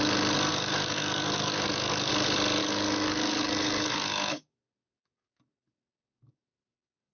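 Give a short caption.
Hyper Tough 12-volt brushless impact driver driving 4-inch timber screws into a 2x4, its hammering steady under load.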